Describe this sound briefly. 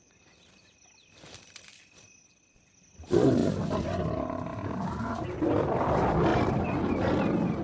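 Crickets chirring steadily.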